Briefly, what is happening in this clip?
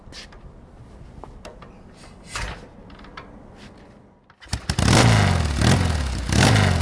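1973 Norton Commando 850's 828cc parallel twin, warm from a ride, kick-started hot: a few light clicks.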